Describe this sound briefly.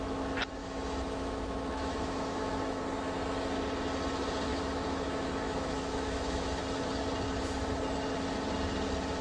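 Diesel locomotive engine running steadily in a rail yard, a low even hum with a steady drone.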